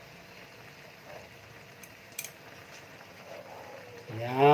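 Chicken pieces simmering in marinade in a pan on the stove, a faint steady bubbling, with one click about two and a half seconds in. Near the end a loud, drawn-out voice rises and falls for just under a second.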